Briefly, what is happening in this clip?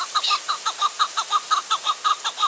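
Heavy wind buffeting the microphone with a few faint whistled notes.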